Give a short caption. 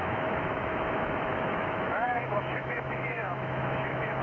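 CB radio receiving a weak transmission.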